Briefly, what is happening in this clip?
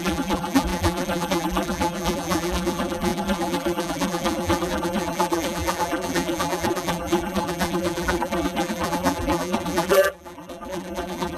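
Case steam traction engine, which the uploader believes is a Case 75, chuffing its exhaust in rapid, even beats while working hard against the dynamometer on a power run.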